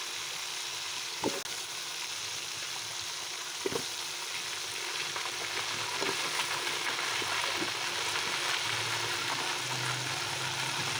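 Raw chicken pieces sizzling in hot oil and garlic in a pot, a steady frying hiss that grows a little louder halfway through. There are two light knocks, about one and a half seconds in and about three and a half seconds in.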